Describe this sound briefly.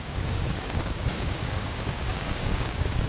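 Steady rushing noise with an uneven low rumble underneath: wind buffeting an outdoor microphone.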